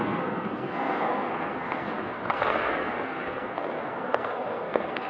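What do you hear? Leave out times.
Hockey goalie drill on ice.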